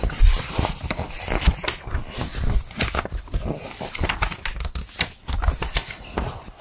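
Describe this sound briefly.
Crinkly magazine pages turned quickly one after another, each turn a short crackle and flap of paper.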